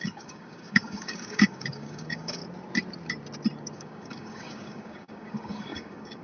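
Car turn-signal indicator ticking at an even pace, about one tick every two-thirds of a second, over the low hum of the car running inside the cabin.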